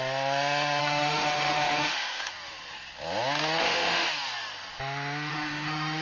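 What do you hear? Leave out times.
Two-stroke Echo gas chainsaw cutting through tree limbs.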